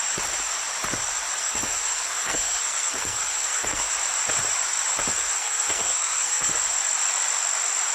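Steady chirring of crickets as a background ambience, with soft, evenly spaced footstep taps about three every two seconds.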